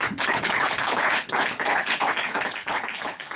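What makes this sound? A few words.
audience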